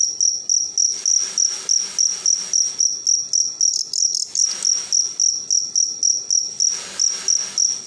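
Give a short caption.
Male fighting crickets chirping.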